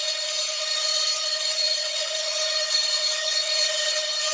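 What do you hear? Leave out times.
A power tool's motor running steadily with a strong high hiss, unbroken and without change.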